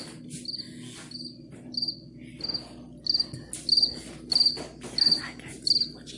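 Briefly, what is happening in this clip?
Cricket chirping played back from a phone recording.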